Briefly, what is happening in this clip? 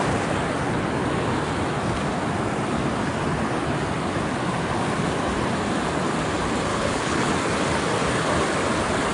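Water rushing steadily down a shallow cascade over rock slabs, an even, continuous rush with no breaks.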